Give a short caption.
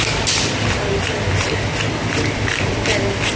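Peso banknotes being counted by hand.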